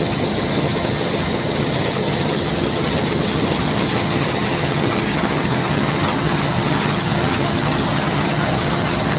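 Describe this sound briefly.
Small creek waterfall: water pouring steadily over a low drop and rushing through a brush-choked channel.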